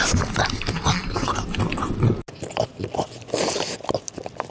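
French bulldog licking and sniffing close to a clip-on microphone: a quick run of wet clicks and snuffles.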